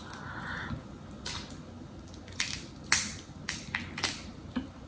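Boiled crawfish shells being cracked and peeled by hand: a faint, irregular string of sharp clicks and crackles as the shell segments snap apart.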